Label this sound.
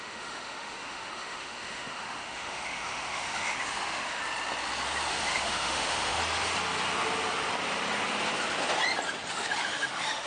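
truck engine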